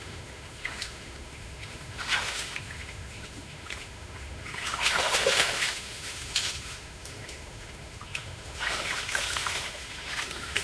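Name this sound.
water splashing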